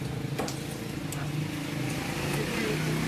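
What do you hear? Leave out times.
A large knife cutting into a trevally on a wooden stump chopping block, giving a few sharp knocks as the blade strikes through. Under it runs a steady low engine drone.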